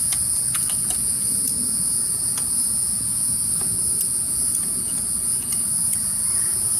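Steady high-pitched trilling of an insect chorus, unbroken throughout, with a few light scattered clicks from handling the trolling-motor mount.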